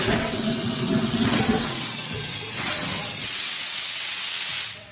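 Loud steady hiss of pressurized gas during a flame bead-seating attempt on a stretched tire. It cuts off suddenly about four and a half seconds in.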